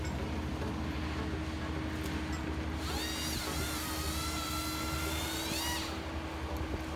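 Kubota compact excavator running steadily, a low engine drone with a steady hum. From about three seconds in, a high-pitched whine rises in pitch, holds and wavers, then rises again before cutting off near the six-second mark.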